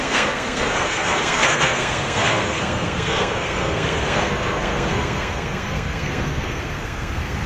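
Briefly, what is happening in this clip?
Airbus A320-232's twin IAE V2500 turbofan engines as the jet climbs away after takeoff.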